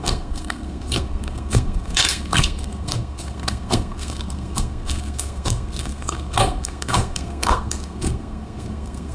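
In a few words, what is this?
slime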